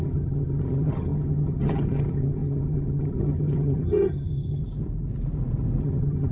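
Steady low rumble of a vehicle driving on a town road. A single short vehicle horn beep about four seconds in.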